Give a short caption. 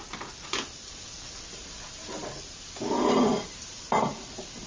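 Bacon-wrapped potatoes sizzling steadily on the hot plates of a Tristar contact grill.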